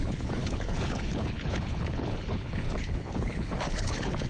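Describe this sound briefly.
Wind buffeting the mic of a bike-mounted action camera during a fast mountain-bike descent, over a steady rumble of tyres on dirt and gravel and frequent clatters and knocks from the Transition TR500 downhill bike over rough ground.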